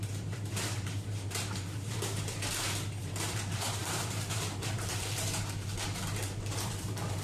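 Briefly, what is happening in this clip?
Baking parchment crinkling and rustling in irregular bursts as it is handled and peeled off rolled shortcrust pastry, over a steady low hum.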